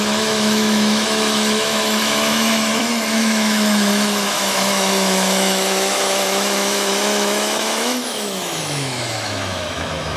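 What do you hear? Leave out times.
Dodge Ram pickup's Cummins turbo-diesel under full throttle pulling a weight sled.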